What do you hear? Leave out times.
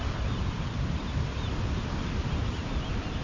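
Outdoor lakeside ambience: a steady low rumble, typical of wind on the microphone, under a continuous high chorus of many tiny rapid chirps from small creatures.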